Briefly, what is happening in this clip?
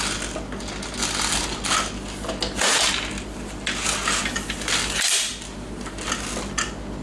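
Thompson 1928 replica airsoft electric gun firing single shots.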